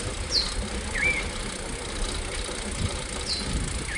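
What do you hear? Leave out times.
Bicycle rolling along a dirt track, a steady low rumble of tyres and wind on the microphone.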